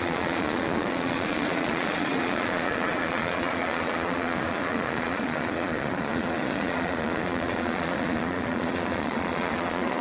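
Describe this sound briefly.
CSX freight train led by a GE ET44AH diesel locomotive rumbling closer.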